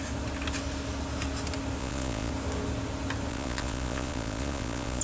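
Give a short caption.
Steady electrical mains hum from workbench equipment, with a few sharp clicks and brief scratchy sounds of hand tools at work on a circuit board while a replacement coil is soldered in.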